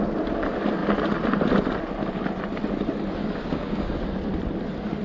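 Cyrusher Trax electric mountain bike being ridden over a sandy dirt trail: a steady rumble of the knobby tyres on loose dirt, with the rattle of the bike and a steady low hum.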